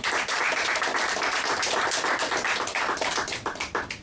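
Small audience applauding, the clapping dying away near the end.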